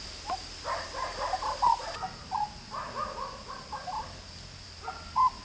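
Oriental scops owl calling faintly: quick runs of short, low chattering notes from about half a second in, with another short burst near the end. A faint, steady high-pitched hum runs behind.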